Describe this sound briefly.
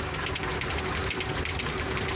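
Tractor engine running steadily as the tractor drives along, heard from inside the cab.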